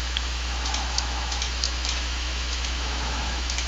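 A few faint, irregular computer mouse clicks over a steady low electrical hum.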